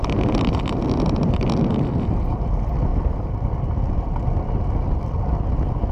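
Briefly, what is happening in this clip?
Steady rolling noise of a recumbent trike moving along a concrete bike path, mixed with wind rushing over the trike-mounted camera's microphone.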